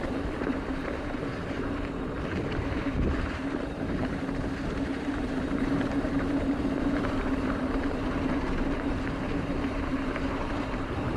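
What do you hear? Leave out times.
Mountain bike rolling down a dirt trail: steady tyre noise over dirt and gravel with scattered knocks and rattles from the bike, over a constant low buzzing hum.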